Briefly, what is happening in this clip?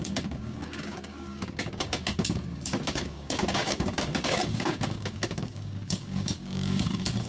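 Two Beyblade X battling tops spinning in a clear plastic stadium, clashing again and again with quick sharp clacks of plastic and metal over a steady low whir of spinning.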